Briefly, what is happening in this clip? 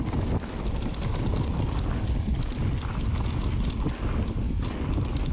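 Wind buffeting the action camera's microphone while a mountain bike rides fast along a dirt and gravel trail, its tyres rolling over the ground.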